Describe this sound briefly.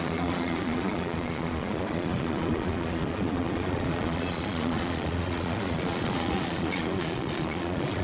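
A long freight train rolling past close by, its wagons rumbling and clattering over the rail joints, with short high wheel squeals now and then.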